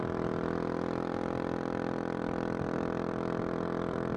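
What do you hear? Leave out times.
2021 Husqvarna 701 Supermoto's single-cylinder engine through its Wings aftermarket exhaust, running steadily at road speed, heard from on the bike.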